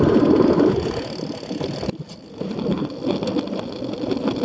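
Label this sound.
road noise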